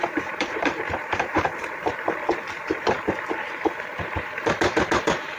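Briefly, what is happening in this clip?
Wooden spoon stirring diced potatoes and chicken in a frying pan, scraping and clicking against the pan over a steady cooking hiss.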